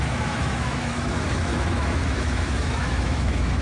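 Pickup truck's engine idling, a steady low rumble.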